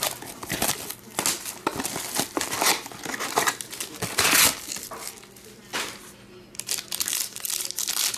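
Clear plastic wrap and a foil trading-card pack crinkling as they are handled and torn open: an irregular run of sharp crackles and rustles, loudest in the middle.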